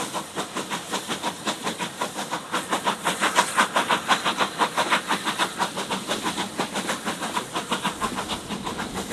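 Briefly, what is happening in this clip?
Steam locomotive running at the head of the train: a fast, even chuff of exhaust beats with steam hiss, heard from the coaches behind.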